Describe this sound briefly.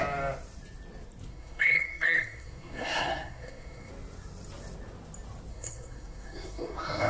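Sheep bleating.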